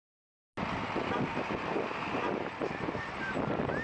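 Roadside outdoor noise: road traffic with wind buffeting the microphone. It cuts in suddenly from silence under a second in.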